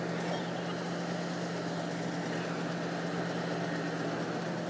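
Vishal 435 combine harvester running steadily while harvesting wheat: an even engine hum with a dense mechanical rush over it, unchanging throughout.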